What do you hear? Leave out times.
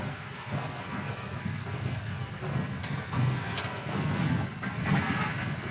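Steady rushing of seawater along the hull, heard from inside the windward bow cabin of a Leopard 45 sailing catamaran in short, choppy seas, with occasional sharp knocks as the bow meets the waves.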